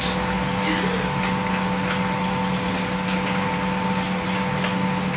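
Pekingese dogs eating from bowls: faint, irregular clicks and crunches of food and bowls over a steady hum.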